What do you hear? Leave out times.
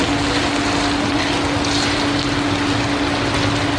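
Spice paste frying in oil in a wok, a steady sizzle, as a metal spatula stirs it around with lemongrass and leaves, giving a few light scrapes; a steady low hum runs underneath.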